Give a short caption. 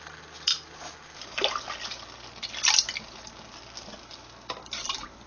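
Ingredients being measured into a clay pot of broth: a plastic measuring spoon clinking and tapping, and cooking sake and mirin poured from a bottle and dripping into the pot.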